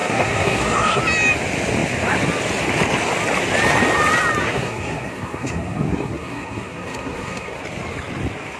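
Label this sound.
ocean waves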